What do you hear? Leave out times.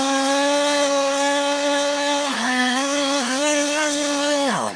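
Stihl chainsaw running at high revs in a cut through a thick trunk, its revs dipping and climbing back several times.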